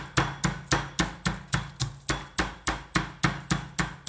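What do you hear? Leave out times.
Pestle pounding garlic cloves in a mortar.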